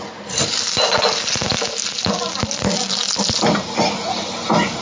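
Whole spices (cumin seeds, bay leaf, cardamom) dropped into hot oil in a steel kadai, sizzling with scattered sharp crackles as they temper. The sizzle starts about half a second in.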